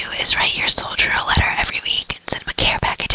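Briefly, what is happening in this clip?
A person whispering in phrases, with short pauses between them.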